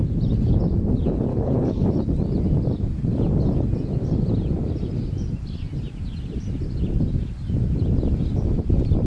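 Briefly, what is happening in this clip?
Wind buffeting the phone's microphone in uneven gusts, with birds chirping and singing steadily in the background.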